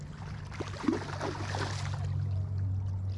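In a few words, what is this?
water splash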